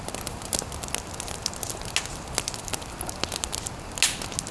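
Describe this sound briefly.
Mostly quiet.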